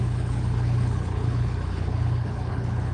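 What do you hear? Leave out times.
Miniature park train's locomotive engine running steadily as the train rolls along the track: a constant low hum over a rumbling noise.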